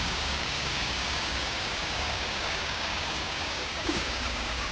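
Steady rain falling on wet pavement, an even hiss, with one brief small sound about four seconds in.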